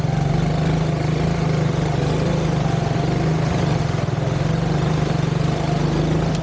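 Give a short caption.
Small quad ATV engine running at a steady low note as the machine wades slowly through muddy water.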